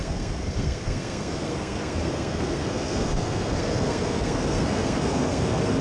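Ocean surf breaking and washing over the boulders of a rock jetty: a steady rush of foaming water.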